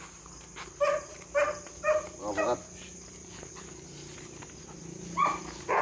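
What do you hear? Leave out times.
A dog barking in short single barks.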